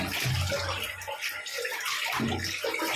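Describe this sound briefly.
Running tap water and irregular splashing as a face is rinsed clean after a wet shave.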